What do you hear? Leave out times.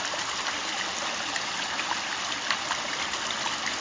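Backyard pond water running and trickling steadily, with faint scattered drips and splashes.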